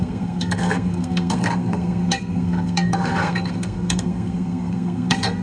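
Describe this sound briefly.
Spoon stirring chicken pieces in coconut milk in a stainless steel pot, with short knocks and scrapes against the pot.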